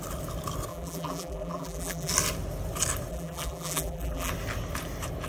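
Close-up chewing of curly fries: a run of short, irregular crunches and mouth clicks over a steady low hum inside a car.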